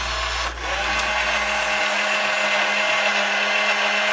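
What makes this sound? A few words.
toy motor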